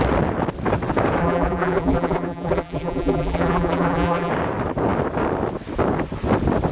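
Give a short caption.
Strong wind blowing across a camcorder's microphone: a loud, continuous rush of noise, heaviest in the low end, that swells and dips unevenly with the gusts.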